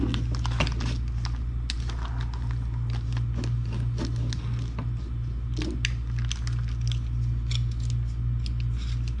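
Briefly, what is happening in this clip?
Plastic anti-static pouch crinkling and crackling as it is handled and cut open with a utility knife, with irregular sharp crackles and scraping throughout. A steady low hum runs underneath.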